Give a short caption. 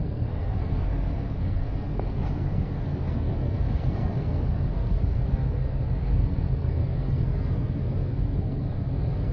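Steady low road and engine drone heard inside the cabin of a vehicle driving along a snow-covered road.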